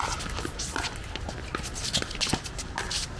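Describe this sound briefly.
Pickleball paddles striking a hollow plastic ball in a rally: sharp pops.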